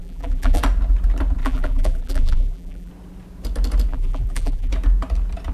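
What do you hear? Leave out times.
Typing on a computer keyboard: quick runs of keystrokes broken by short pauses.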